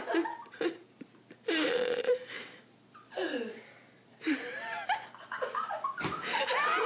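Young women laughing and giggling in several short bursts, with breathy laughs between near-silent gaps.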